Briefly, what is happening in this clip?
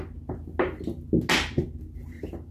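Thick rope rubbing and swishing as it is wrapped by hand around itself, a string of short irregular scrapes.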